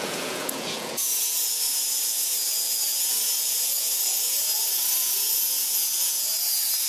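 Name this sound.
buffer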